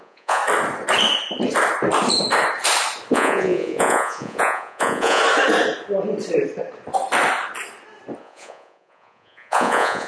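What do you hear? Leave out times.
Table tennis rallies: the ball clicking back and forth off the bats and bouncing on the table in quick runs, with short pauses between points.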